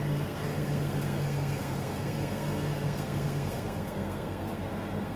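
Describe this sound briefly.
Steady low rumbling hum.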